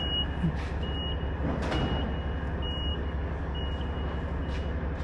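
M1070 HET truck's cab warning alarm beeping about once a second with the power on and the engine not yet running, sounding the low-air-pressure warning. A steady low hum sits underneath.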